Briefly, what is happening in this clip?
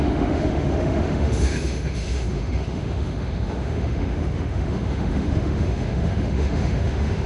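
2TE116 twin-section diesel locomotive hauling a freight train approaches and passes, its diesel engines' low rumble growing steadily louder.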